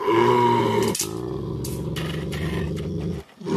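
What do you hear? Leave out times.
Tibetan mastiffs growling low and steadily.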